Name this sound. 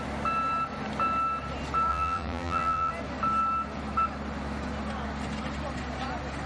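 snow groomer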